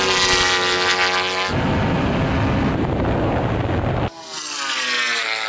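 Engines at full acceleration in a drag race between a twin-turbo Lamborghini Huracan V10 and a KTM MotoGP bike. An engine note falls for about two seconds, then comes a rush of wind and engine noise. About four seconds in, the sound cuts sharply to a high-revving engine note climbing steadily.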